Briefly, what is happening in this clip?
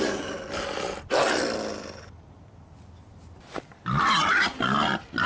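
Small terrier barking and growling.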